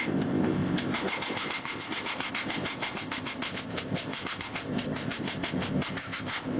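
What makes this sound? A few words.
power hammer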